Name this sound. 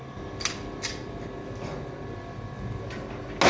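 pistol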